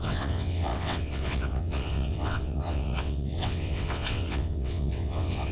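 Cat5 data cable scraping and clicking against the plastic electrical box and the drywall edge as it is pulled through by hand, in short irregular rubs and ticks. A steady low hum runs underneath.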